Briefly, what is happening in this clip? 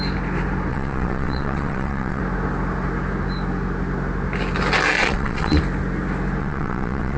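Room tone: a steady low hum under background noise.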